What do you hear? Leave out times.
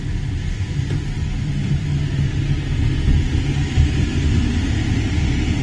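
Mabru 12-volt DC 7,000 BTU marine air conditioner running: a steady low hum under a broad, even airy hiss.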